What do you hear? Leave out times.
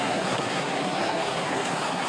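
Several demolition derby cars' engines running and revving at once, pitches rising and falling, in a loud, continuous din that echoes around an indoor arena.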